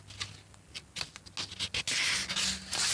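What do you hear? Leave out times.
Painted, collaged pages of a spiral-bound art journal being turned by hand. A few light ticks and taps come first.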